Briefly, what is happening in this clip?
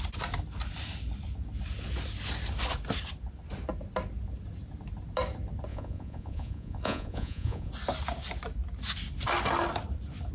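Small parts and tools handled at a workbench: scattered light clicks, taps and rustling, with a few sharper ticks.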